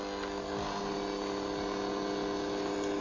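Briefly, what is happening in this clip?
1000-watt Bosch stand mixer motor running steadily on a low speed setting, mixing high-hydration sourdough dough.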